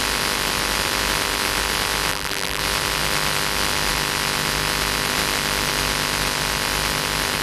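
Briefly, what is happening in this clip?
Steady hiss with a constant electrical mains hum, unchanging throughout; no speech or other sound comes through.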